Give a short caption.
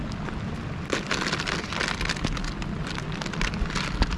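Steady rain.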